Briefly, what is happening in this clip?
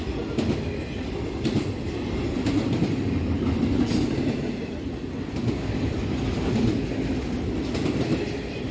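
Freight train cars rolling past, with a steady rumble and a clickety-clack of wheels over rail joints.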